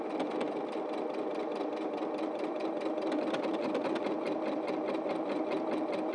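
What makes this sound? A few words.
sewing machine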